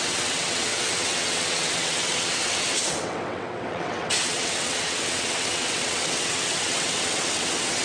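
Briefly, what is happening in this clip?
Air spray gun hissing as it sprays epoxy primer onto car body panels.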